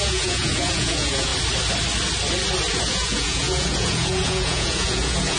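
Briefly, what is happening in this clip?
A steady, even hiss with faint voices murmuring underneath.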